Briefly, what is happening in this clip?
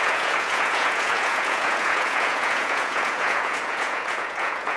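Audience applauding.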